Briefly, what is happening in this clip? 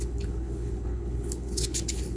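Sheets of notepad paper being handled and shifted.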